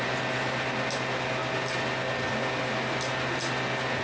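Steady hum and hiss from a running Tektronix 545A vacuum-tube oscilloscope, with about five faint clicks as the time-base selector knob is switched.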